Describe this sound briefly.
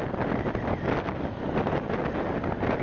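Yamaha Wild Star cruiser's V-twin engine running steadily at road speed, mixed with wind rushing over the microphone.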